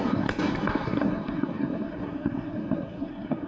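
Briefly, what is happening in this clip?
Aerial firework shells bursting in the night sky.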